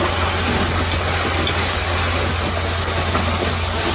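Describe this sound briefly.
Fried chicken wings being stirred through hot BBQ sauce in a metal pot with a wooden spatula.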